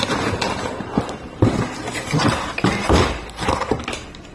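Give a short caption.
Clear plastic courier wrap and a cardboard shipping box being handled and opened: irregular crinkling and rustling with scattered sharp knocks of cardboard.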